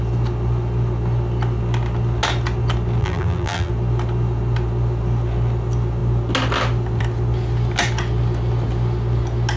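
A handful of sharp clicks and taps, a second or more apart, as a screwdriver and fingers work at the screws of a Honeywell air purifier's plastic control panel. Under them is a steady low hum.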